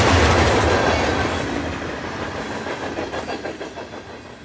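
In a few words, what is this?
steam train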